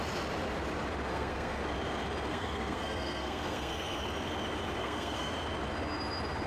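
A rail vehicle running along the track, a steady rumble with a faint high wheel squeal from about two seconds in; the sound fades away at the very end.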